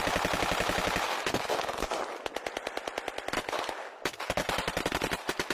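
A rapid, even run of sharp cracks, about a dozen a second, like automatic gunfire, in a few bursts with short breaks. It grows fainter and cuts off sharply at the end.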